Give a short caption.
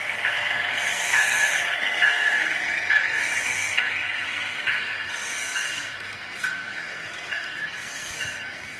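Model train running around a tabletop layout.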